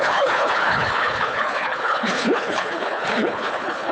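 Audience laughing, loudest at first and dying away over about two seconds, with a few lone laughs after.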